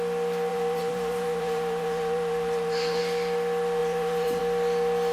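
Woodwind instrument sounding long, steady, pure-sounding held tones: a low note and a middle note together, with faint higher tones above, unchanging until they stop together near the end.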